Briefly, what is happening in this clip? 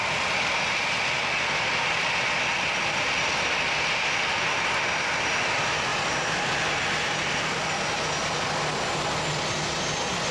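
Airbus A319-100 jet airliner's engines running at taxi power as it rolls across the apron.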